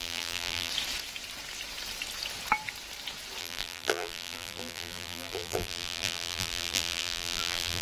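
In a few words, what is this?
poultry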